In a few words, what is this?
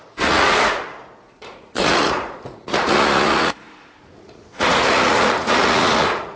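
air drill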